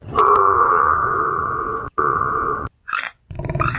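An animal call held on one steady pitch for about two seconds, cut off abruptly and resumed briefly, followed by a short higher-pitched call near the end.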